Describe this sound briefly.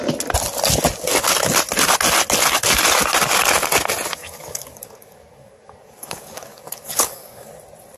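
Gravel and dirt being scraped and dug out over bedrock for a test pan.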